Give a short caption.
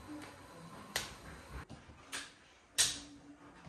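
A person walking on forearm crutches, the crutch tips tapping on a wooden floor.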